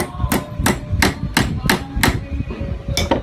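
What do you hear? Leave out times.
Hammer striking a spark plug wire crimping die held in a bench vise, crimping the terminal's tabs onto the wire.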